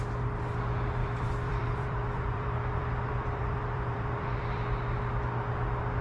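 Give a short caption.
Steady low background hum with a thin constant tone above it and an even noise haze.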